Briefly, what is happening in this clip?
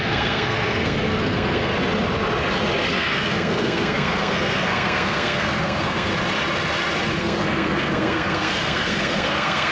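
Airbus A321neo's Pratt & Whitney geared turbofan engines running loud as the airliner rolls out on a wet runway, with the hiss of spray thrown up by the wheels and engines.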